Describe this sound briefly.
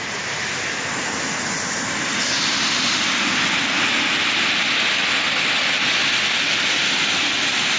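Moxie Falls, a waterfall plunging down a rock gorge into its pool: a steady rush of falling water.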